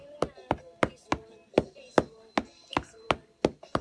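Ink pad dabbed repeatedly onto a silicone stamp to ink it: light, sharp taps, about three a second.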